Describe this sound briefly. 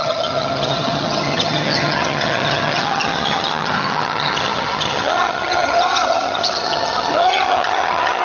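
A basketball bouncing on a hardwood gym floor during live play, with short sharp impacts and indistinct voices from players and spectators echoing through the hall.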